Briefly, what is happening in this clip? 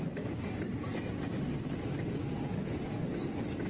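A 205-series electric multiple-unit commuter train passing close by, a loud steady rumble of its wheels running over the rails.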